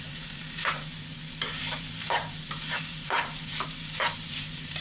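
A spatula stirring chopped green beans and grated coconut in a pan, with a series of short scrapes against the pan, about seven strokes, over a faint sizzle of the beans cooking.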